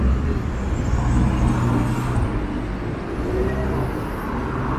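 Street traffic: cars driving past with a steady low engine hum and tyre noise.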